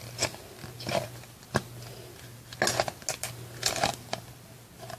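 Scattered clicks and crackles from a plastic bottle being handled and turned close to the microphone, with a cluster of louder ones about three to four seconds in.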